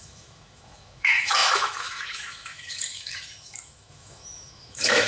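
A glass of hot water poured into a mixing bowl for bread dough: a sudden splash about a second in that trails off over a couple of seconds. A second burst of sound starts near the end.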